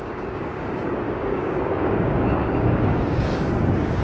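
A distant engine's low, steady rumble that grows louder over the second half.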